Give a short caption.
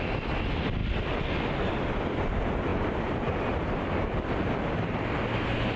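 Steady rush of wind buffeting the microphone over the road and engine noise of a moving vehicle.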